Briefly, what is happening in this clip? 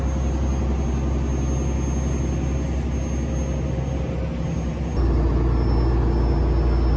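Boat engine running steadily under way, heard from on board as a low, even drone with the rush of water and wind over it. The tone and level change abruptly a few times, at cuts between clips.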